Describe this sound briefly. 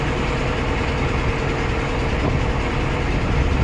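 Paddle steamer under way: a steady engine drone with a constant hum and low rumble, over the rush of water along the hull.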